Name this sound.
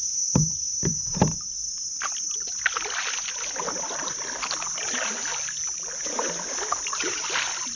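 kayak paddle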